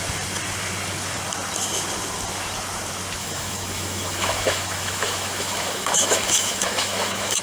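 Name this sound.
ambience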